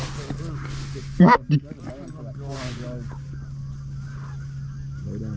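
A single loud, short goose honk about one and a half seconds in, followed by fainter honks around two and a half seconds in.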